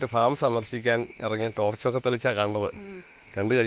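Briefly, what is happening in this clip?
People talking close to the microphone over a steady, high-pitched insect chorus that holds several thin, even pitches without a break.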